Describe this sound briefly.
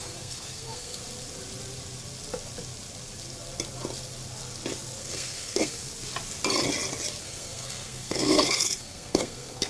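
Maggi noodles and vegetables sizzling in a stainless steel pot while a spatula stirs them, with repeated knocks and scrapes of the spatula against the metal.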